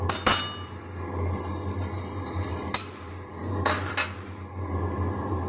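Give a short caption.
A metal spatula clinking and scraping against a steel wok as spices fry.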